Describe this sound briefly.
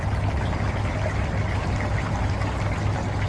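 Water trickling steadily into a fish pond, over a low steady hum.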